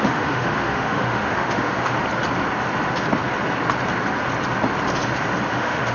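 Steady running noise of a slowly moving car, tyres on road and a low engine hum, with a few faint scattered ticks.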